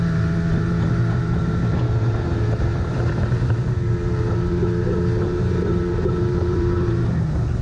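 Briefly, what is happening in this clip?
Outboard motor running flat out, pushing a small skiff over the lake, a steady drone with wind buffeting the microphone and water rushing past the hull. The engine note shifts as the boat turns, a higher tone riding over it through most of the run.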